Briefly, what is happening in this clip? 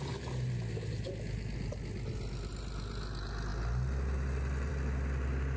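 Ursus 1614 tractor's diesel engine running under load while it pulls a disc harrow. The engine note drops and picks up again several times.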